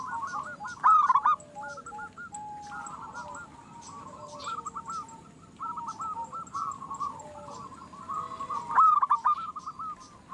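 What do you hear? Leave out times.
Zebra dove (perkutut) cooing: rapid rolling series of notes.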